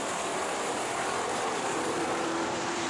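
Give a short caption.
A pack of Thunder Stock race cars running hard on a dirt oval, with their engines blending into one loud, steady roar. Engine notes rise and fall as cars pass.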